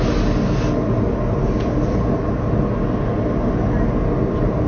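Steady low rumble of room noise in a small enclosed space, with a short hiss lasting under a second near the start and a fainter brief one about two seconds in.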